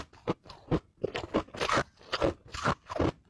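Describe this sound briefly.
Close-miked crunching and chewing of crushed white ice: a rapid, uneven run of sharp crunches.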